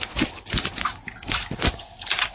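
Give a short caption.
Hands squeezing and pressing slime, making quick irregular wet clicks, pops and crackles.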